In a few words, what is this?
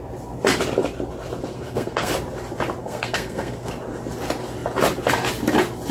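car seat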